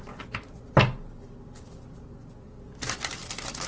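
A tarot deck being shuffled by hand on a table: a few card clicks, one sharp tap about a second in, then a quick run of rapid riffling clicks in the last second.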